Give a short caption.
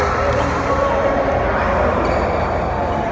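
Badminton rackets striking a shuttlecock during a doubles rally: sharp hits at irregular intervals, echoing in a large hall.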